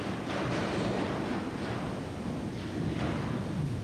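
Low, even rumble and rustle of a large church with a congregation shifting in place, with no distinct event.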